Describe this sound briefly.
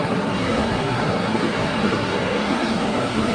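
Steady low hum of a running engine, even in pitch and level.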